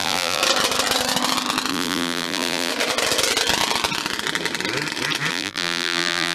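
Yamaha Banshee two-stroke twin engines revving hard as quads launch and pull away, the pitch climbing and dropping through the gears. About five and a half seconds in, an abrupt cut switches to a steadier high engine note.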